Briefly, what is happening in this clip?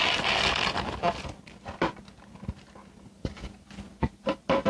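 Dry rotini pasta poured from a dish into a quart-size zip-top plastic bag.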